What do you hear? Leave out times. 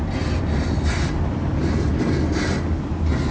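Steady low rumble of road and engine noise inside a moving truck's cab, with irregular short hissy bursts over it.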